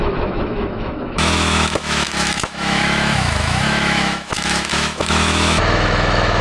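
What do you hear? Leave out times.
Motorcycle engine running with a fast, even exhaust pulse while its tyre rolls over and crushes objects. In the last part come several sharp pops and cracks as things burst under the tyre.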